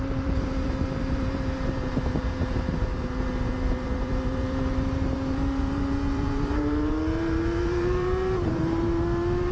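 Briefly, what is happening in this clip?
2011 Kawasaki ZX-10R's inline-four engine, heard from on board at highway speed. It runs at a steady pitch.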